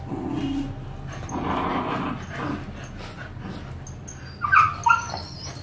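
Two dogs growling at each other as they square off in play-fighting, then two short, sharp barks about four and a half seconds in.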